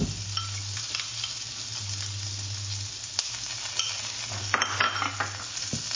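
Chopped chilli and tomato sizzling in oil in a frying pan, a steady hiss. Over it, a spoon clinks a few times against a small bowl and a glass jar as a sauce is stirred. There is a knock at the very start.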